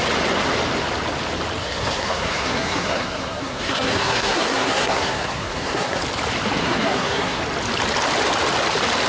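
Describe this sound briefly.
Ocean surf breaking and washing up a beach.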